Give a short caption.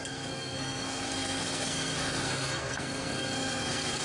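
Accupro indexable milling cutter in a CNC machining centre cutting a metal block: a steady spindle hum and whine under the cutting noise.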